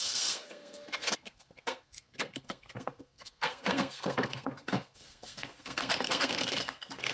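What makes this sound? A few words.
welder, bar clamp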